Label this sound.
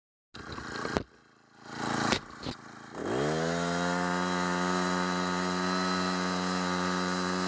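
winch engine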